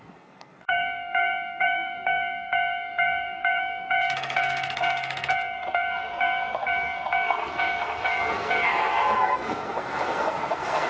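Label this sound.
level crossing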